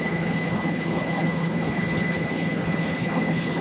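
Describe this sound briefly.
Helicopter in flight heard from inside the cabin.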